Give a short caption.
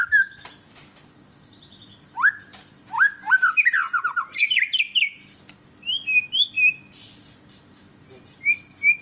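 White-rumped shama (murai batu) singing in an excited, agitated way. It sings several bouts of fast, rattling descending trills and sharp whistled notes.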